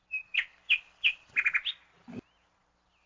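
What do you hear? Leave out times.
A small bird chirping.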